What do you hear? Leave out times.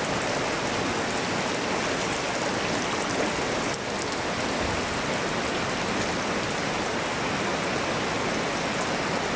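A river in spate after heavy rain: muddy floodwater rushing past in a steady, dense wash of water noise.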